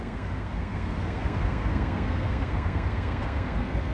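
Steady city traffic noise: an even rumble from surrounding streets, strongest in the low end, with no distinct events.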